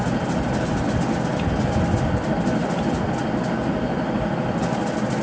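Steady low rumbling background noise with a faint hiss, like a machine running, with no distinct events.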